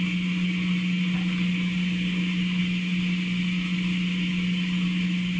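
A steady low hum with a constant hiss above it, unchanging throughout.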